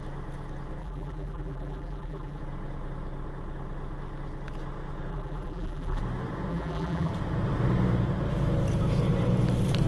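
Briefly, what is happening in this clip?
Mercedes-Benz Citaro G C2 articulated city bus engine idling steadily while the bus stands still.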